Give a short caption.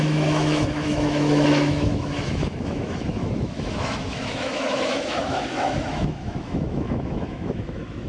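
Air Tractor AT-802A single-engine turboprop flying low overhead on its landing approach.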